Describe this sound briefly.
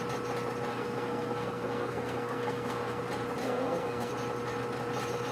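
Metal lathe running steadily: a constant motor and spindle hum with a steady whine.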